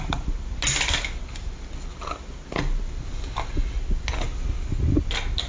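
A plastic measuring spoon scooping coarse tumbling grit and tipping it onto rocks in a rock-tumbler barrel: irregular clicks and scrapes with short sandy pours, over a steady low rumble.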